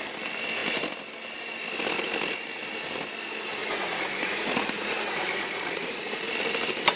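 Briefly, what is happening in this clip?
Electric hand mixer running, its beaters churning minced beef and tapioca flour into bakso meatball paste.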